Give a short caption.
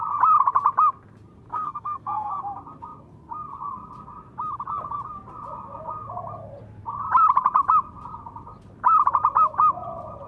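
Zebra doves (perkutut) cooing in repeated stuttering phrases, several birds calling back and forth so that the calls overlap and follow one another almost without a break.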